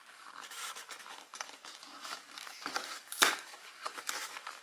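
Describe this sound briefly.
A cardboard Lego set box being opened by hand.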